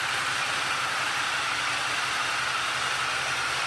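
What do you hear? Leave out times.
2006 Harley-Davidson Street Rod's liquid-cooled Revolution V-twin idling just after a start.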